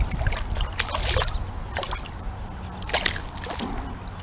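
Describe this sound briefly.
A small hooked fish splashing at the water's surface, with scattered sharp splashes and sloshing.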